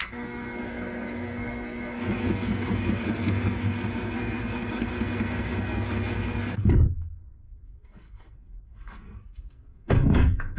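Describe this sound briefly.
Milling machine starting with a click and running with a steady hum, while a boring head cuts the final 1 3/8-inch bore in a metal plate.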